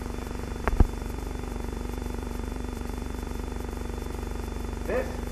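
Steady hum and hiss of an old newsreel film soundtrack, with one sharp click about half a second in.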